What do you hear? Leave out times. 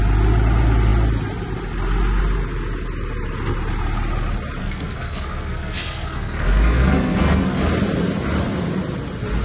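Bulldozer's diesel engine working under load, its rumble rising and falling, with a few brief sharp noises now and then.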